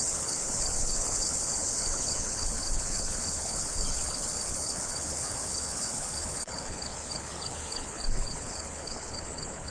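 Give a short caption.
Crickets and other insects chirping steadily: a high continuous buzz.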